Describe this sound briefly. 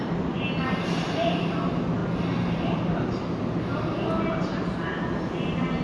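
Tokyu 8500 series electric train arriving at an underground platform: a rumble that swells as it comes in.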